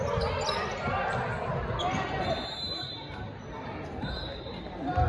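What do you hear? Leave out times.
Basketball dribbling on a hardwood gym floor amid spectators' voices, echoing in a large gym.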